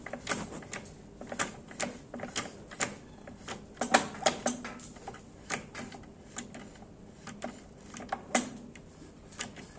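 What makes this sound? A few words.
joystick linkage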